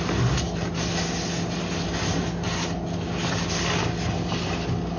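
Gloved hands rustling and rubbing against a plastic milk jug and a paper towel, in uneven scrapes over a steady low hum.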